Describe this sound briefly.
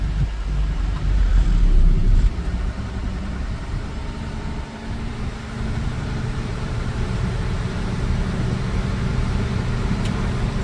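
Tata truck's diesel engine running and road noise heard inside the cab as the truck drives along.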